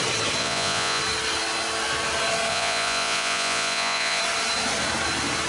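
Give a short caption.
Shark DuoClean upright vacuum cleaner running steadily with a constant motor whine as it is pushed across the floor, first over carpet and later over hardwood.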